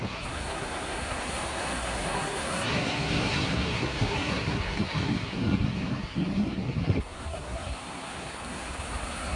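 Ocean surf churning and washing over rocks at high tide, with gusts of wind buffeting the microphone.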